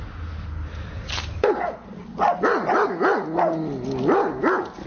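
A dog barking and yelping in a quick run of high, bending calls, starting about one and a half seconds in.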